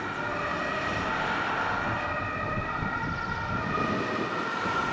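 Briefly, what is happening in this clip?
German two-tone emergency sirens (Martinshorn) on vehicles driving on blue lights, stepping back and forth between a high and a low note.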